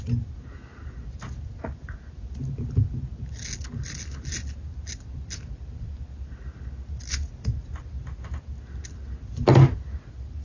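Scissors snipping the ends of a clump of bucktail hair to square them: soft snips and rustles, with one louder, sharp click late on.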